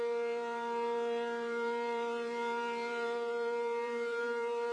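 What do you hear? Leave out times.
American Signal T-135AC rotating outdoor warning siren sounding for a test.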